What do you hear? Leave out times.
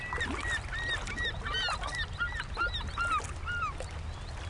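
Many water birds calling from a nesting colony.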